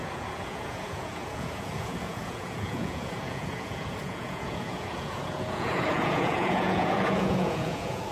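Steady vehicle engine and traffic noise, with a louder rushing swell and a low hum that rises and fades over the last two seconds or so.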